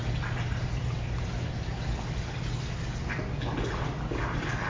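Mixed saltwater pouring from a refill hose onto a rock at the surface of a reef aquarium, a faint steady splashing over a low hum, with a few small ticks near the end.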